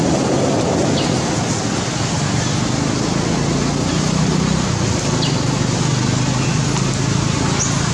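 Steady low outdoor rumble, with a few short, faint high chirps about a second and a half, five and a half and seven and a half seconds in.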